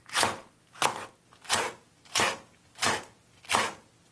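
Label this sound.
kitchen knife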